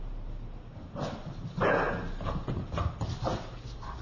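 Boston terrier's paws and claws clattering and scrabbling on a hardwood floor as it runs: a run of short strikes about half a second apart, with one louder, longer scrape near the middle.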